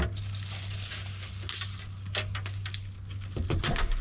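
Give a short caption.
Grouse being breasted out by hand and knife on a metal tailgate table: a run of sharp cracks, snaps and clicks as skin, feathers and bone are cut and pulled apart, with brief rustling and scraping between them.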